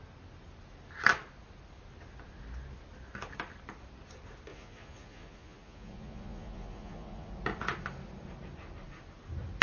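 Bone folder pressing and rubbing along the folded paper edges of a chipboard cover on a cutting mat, with a few sharp clicks of the tool against the board, the loudest about a second in and another just before the end.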